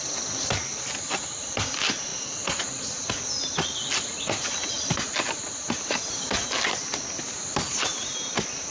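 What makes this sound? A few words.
machete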